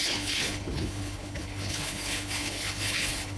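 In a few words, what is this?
baking tray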